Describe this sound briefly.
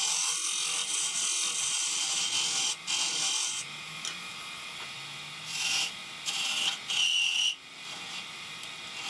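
Wood lathe running while a gouge cuts a spinning wooden spindle.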